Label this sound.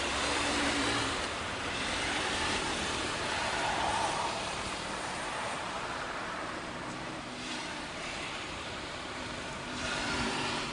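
engine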